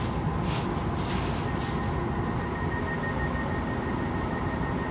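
Interior of a passenger train standing at a platform as its door opens: a steady low rumble with a hiss that stops about two seconds in, after which a steady high tone sounds.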